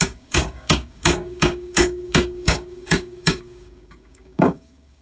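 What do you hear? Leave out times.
Hammer tapping on a metal part: light scattered clicks and knocks.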